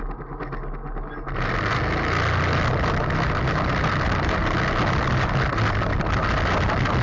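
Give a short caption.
Small go-kart engine idling.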